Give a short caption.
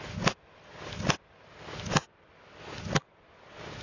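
GForce Arms GFZ 12-gauge bullpup shotgun firing fourteen shots, each a sharp bang with a trailing echo.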